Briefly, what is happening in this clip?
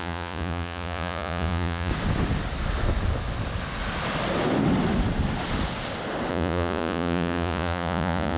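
Ocean surf breaking and washing over lava rocks, swelling and easing in repeated surges, with wind buffeting the microphone.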